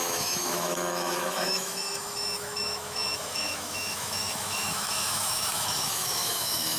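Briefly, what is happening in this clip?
Electric 450-size RC helicopter (HK450 V2 with a Turnigy SK3 2839 3600KV brushless motor) in flight: a high whine of motor, gears and rotor blades that rises and falls in pitch and loudness as it manoeuvres.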